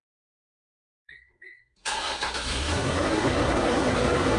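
Two short high beeps, then a car engine cuts in loudly about one and a half seconds in. It runs for about three seconds and stops abruptly.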